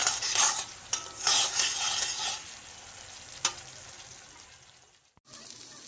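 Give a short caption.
Chopped onions sizzling in soy and tomato sauce in a pan while a metal spatula stirs and scrapes the pan. After a brief cutout, boiled fusilli pasta is stirred into the sizzling sauce.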